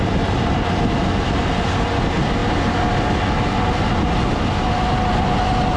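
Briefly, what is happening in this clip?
Wind buffeting the microphone of a moving motorcycle, with the motorcycle's engine running steadily underneath; a faint engine note comes and goes and shifts in pitch.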